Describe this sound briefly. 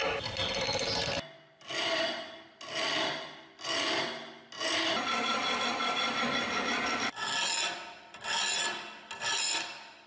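Steel hand file rasping back and forth across the rusted steel of an antique kukri blade held in a vise.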